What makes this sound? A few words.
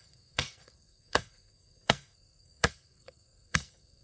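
knocking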